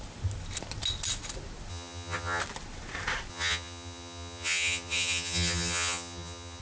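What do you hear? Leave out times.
Irregular small metallic clicks, clinks and short scrapes of hand assembly on a metal radial engine model kit. Steel rods and pins are fitted into an aluminium crankcase, a screwdriver bit is taken from a plastic bit case, and a small screwdriver turns a screw.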